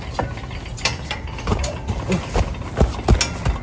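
Footsteps crunching on wood-chip mulch, with scattered knocks that get busier and louder in the second half and a couple of heavy thumps about three seconds in.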